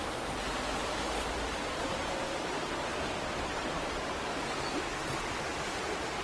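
A steady, even rushing hiss, like wind or running water, with no clear events in it; near the end a thin, steady high whistle-like tone comes in.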